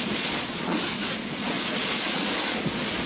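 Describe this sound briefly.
Rustling and crinkling of a disposable diaper's plastic backing as it is pulled up and adjusted at the waist.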